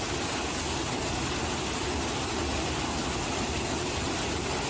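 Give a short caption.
Large wooden water wheel, nearly 10 m across, turning, with water rushing and splashing through it in a steady wash of sound.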